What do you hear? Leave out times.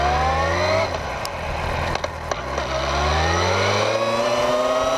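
Motorcycle engine heard close to the rear wheel while riding, with tyre and wind noise underneath.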